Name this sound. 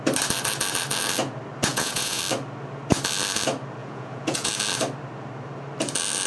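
welder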